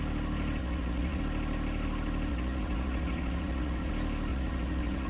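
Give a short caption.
John Deere 2025R compact tractor's three-cylinder diesel engine running as the tractor comes down the trailer ramps.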